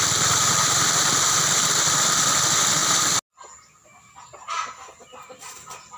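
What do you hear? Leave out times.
Water pouring steadily over a small stone weir into a channel.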